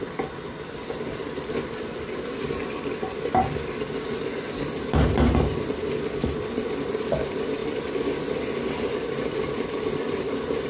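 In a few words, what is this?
frying food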